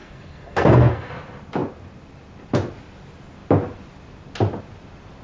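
A door shutting with a heavy thud about half a second in, then five lighter, sharper knocks about a second apart.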